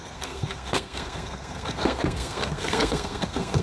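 Stapled cardboard shipping box being torn open and pulled apart by hand: crackling, rustling cardboard with two sharp snaps, one about a second in and one just past two seconds.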